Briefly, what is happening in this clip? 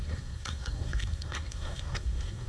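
A person eating soup.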